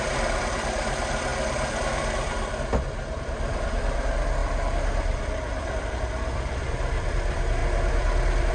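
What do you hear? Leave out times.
Żuk A15 truck's four-cylinder petrol engine idling steadily, with a few sharp knocks over the top.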